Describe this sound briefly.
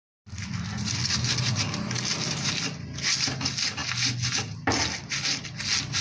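Stone pestle (ulekan) grinding chilies, garlic and salt in a stone mortar (cobek).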